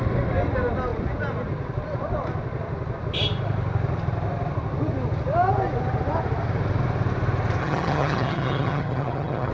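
Motorcycle engine running steadily at low speed, heard from the rider's on-board camera, with faint voices in the background and a short high-pitched sound about three seconds in.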